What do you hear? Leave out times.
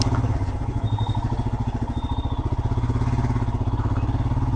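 Motorcycle engine running steadily while the bike is ridden.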